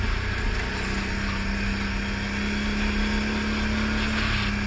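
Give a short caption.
Can-Am ATV engine running steadily while riding, its pitch rising and falling gently with the throttle.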